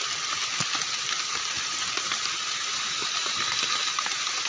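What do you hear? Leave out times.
Steady background hiss with scattered soft clicks and rustles as wild mushrooms are picked by hand from forest soil.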